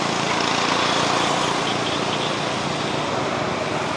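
Steady, even hum of a distant engine under outdoor background noise.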